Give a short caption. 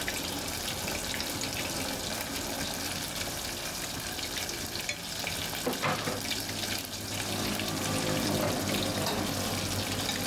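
Bone-in beef short ribs deep-frying in hot oil: a steady sizzle with many scattered pops and crackles.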